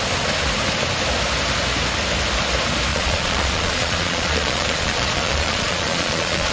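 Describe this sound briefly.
Small waterfall cascading over rocks: a steady, full rushing of falling water.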